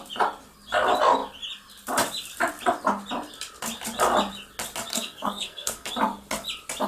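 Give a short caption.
Mother hens clucking in quick, repeated runs, calling their chicks to food.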